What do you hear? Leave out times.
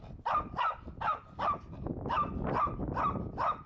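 Chihuahua barking nonstop.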